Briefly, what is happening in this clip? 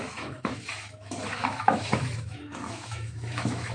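A hand mixing chicken pieces through a spice marinade in a stainless steel bowl: wet squelching, with irregular knocks and clicks as the pieces hit the steel.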